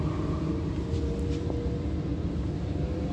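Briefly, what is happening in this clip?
Cabin running noise of an MTR Rotem K-Train electric multiple unit travelling at speed: a steady rumble of wheels on rail with a faint steady whine.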